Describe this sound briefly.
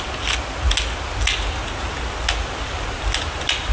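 Eurasian three-toed woodpecker pecking and prising at conifer bark while foraging for wood-boring insects.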